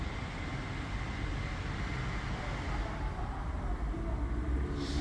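Steady rushing background noise of vehicles, with a short high hiss about four and a half seconds in.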